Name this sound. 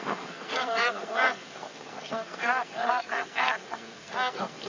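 goose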